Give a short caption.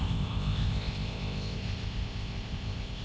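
Fixed-pitch, belt-driven micro RC helicopter with a metal rotor head.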